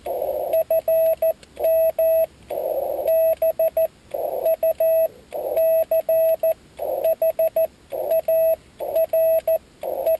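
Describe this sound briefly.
Morse code (CW) sent slowly, heard from a Yaesu FT-817D transceiver: a single steady mid-pitched tone keyed on and off in dots and dashes, with a little hiss around each element.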